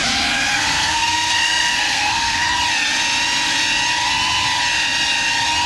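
GEPRC Cinelog 35 cinewhoop's brushless motors and propellers throttling up from the floor, the whine rising in pitch at the start and then holding a loud, steady high whine with small dips as it flies.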